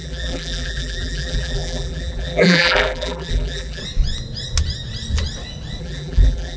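Corroded front wheel speed sensor being twisted and pulled out of its bore in the steering knuckle with pliers: a few soft knocks, and one short, loud creak falling in pitch about three seconds in. A fast, steady, high chirping runs underneath throughout.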